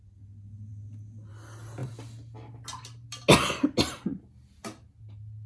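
A woman coughing, two sharp coughs about halfway through followed by a couple of smaller ones, over a low steady hum.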